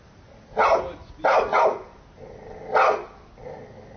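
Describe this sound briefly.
Blue-coated American Bully barking at a decoy's bite sleeve.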